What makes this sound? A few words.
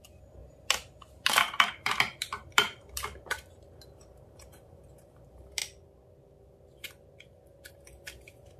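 plastic container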